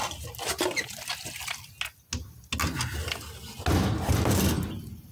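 Gasoline pouring and dripping out of a chainsaw's fuel tank into a small carton, irregular trickling with a louder gush about four seconds in.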